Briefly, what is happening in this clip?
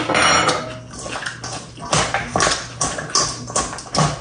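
Utensil clinking and scraping against a mixing bowl as dressed cabbage, carrot and jicama slaw is scooped up to taste: irregular sharp taps.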